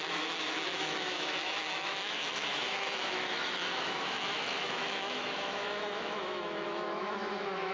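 Engines of several limited-class off-road racing buggies running hard together, their pitches rising and falling as they rev through the course, over a steady hiss.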